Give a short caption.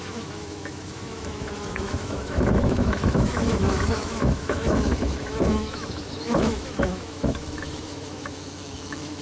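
Feral honey bees flying close around the microphone at the entrance of their nest in a pine tree cavity, their hums rising and falling as single bees pass.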